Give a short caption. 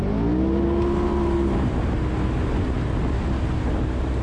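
Polaris RZR side-by-side's engine running hard under load, its pitch climbing, holding and dropping back several times as the throttle is worked.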